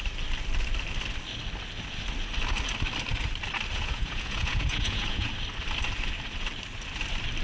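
Mountain bike ridden fast down a rough dirt trail: a steady rushing hiss over a low rumble, with frequent knocks and rattles as it runs over bumps, thickest in the middle.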